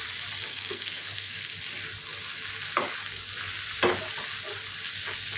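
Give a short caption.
Okra coated in gram flour and spices sizzling in a non-stick kadai, moistened with a few sprinkles of water, as a spatula stirs and scrapes through it. There are a few knocks of the spatula against the pan.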